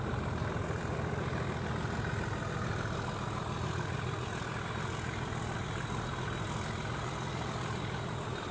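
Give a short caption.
DRS Class 37 diesel locomotive 37419 working hard under power, its English Electric V12 engine running with a loud, steady low rumble and a high turbocharger whistle on top.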